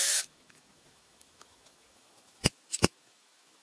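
Cordless drill running in one short burst as it bores through a small wooden heart button, stopping about half a second in. Later come a few sharp clicks from a hand lighter being struck.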